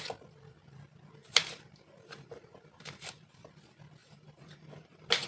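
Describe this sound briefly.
Kitchen knife slicing long purple eggplant into chunks on a wooden cutting board.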